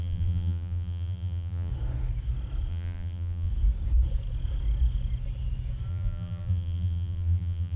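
Insects chirping steadily in evenly repeated high notes over a low rumble, with a faint, drawn-out animal-like call about five and a half seconds in.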